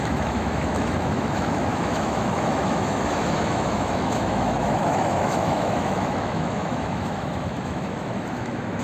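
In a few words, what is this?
traffic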